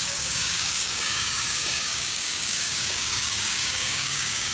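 Snow foam sprayer hissing steadily as its hose nozzle sprays thick foam over a car's body.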